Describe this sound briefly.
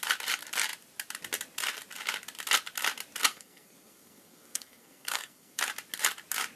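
A 3x3 Rubik's Cube turned rapidly by hand.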